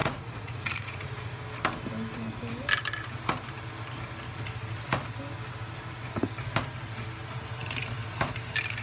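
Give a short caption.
LEGO Great Ball Contraption running: a steady hum from its LEGO M motors and gear trains.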